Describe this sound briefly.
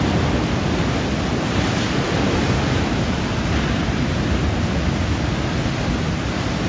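Ocean surf washing in and out around shoreline rocks: a steady rushing hiss of water, with louder swells as waves break.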